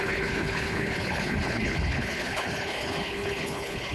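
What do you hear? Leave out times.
Truck-mounted hydraulic crane running, a steady mechanical hum with a held whine.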